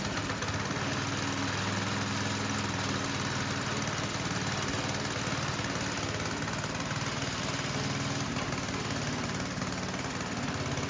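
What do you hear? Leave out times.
Small single-cylinder 6.5 hp petrol engine of a homemade mini tractor converted from a tiller, running steadily.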